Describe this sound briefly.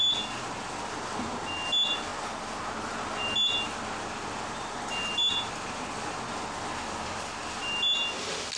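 Fujitec traction elevator car descending with a steady running hum.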